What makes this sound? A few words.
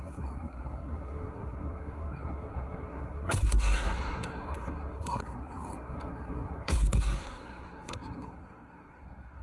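rifle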